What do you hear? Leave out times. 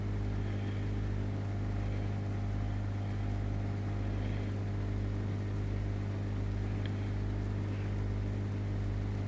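Steady electrical hum of aquarium equipment, such as a filter or air pump.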